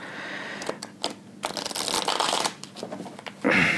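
Tarot cards being handled and shuffled by hand: soft, irregular rustling and flicking of card stock, loudest about two seconds in.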